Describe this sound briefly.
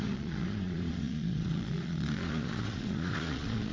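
Enduro dirt bike engine running and revving in bursts as it is ridden over rough bush ground.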